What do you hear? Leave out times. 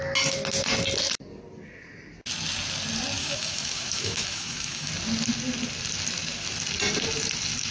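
Ridge gourd peel kababs shallow-frying in oil in a flat pan: a steady sizzling hiss with scattered crackles and pops.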